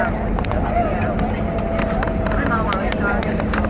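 Cabin noise inside an Airbus A321 rolling along the runway just after touchdown: a steady low rumble with sharp clicks and rattles scattered through it.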